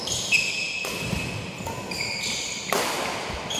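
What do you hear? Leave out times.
Badminton rally on a wooden indoor court: about five sharp smacks of racket strings on the shuttlecock.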